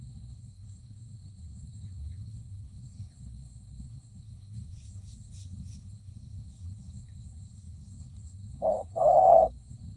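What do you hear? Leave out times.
Spotted dove (tekukur) cooing.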